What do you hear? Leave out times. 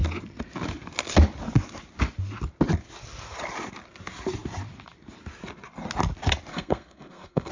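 Cardboard box being torn open along its string-reinforced paper sealing tape and its flaps pulled back: a run of tearing and crinkling with sharp snaps.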